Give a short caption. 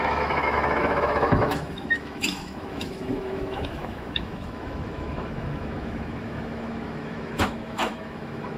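Diesel engine of heavy farm equipment running steadily, with a scatter of sharp knocks and clanks.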